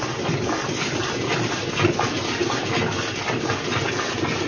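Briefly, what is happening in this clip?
Cow being hand-milked.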